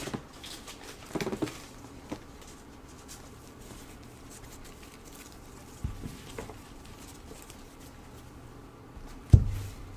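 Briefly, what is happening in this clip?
Stacks of trading cards handled in gloved hands.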